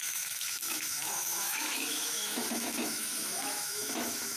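Golgappa puris deep-frying in hot oil in a steel kadhai, a steady sizzling hiss. A wire-mesh strainer knocks against the pan a few times around two and a half seconds in, and hardest about four seconds in, as the puffed puris are lifted out.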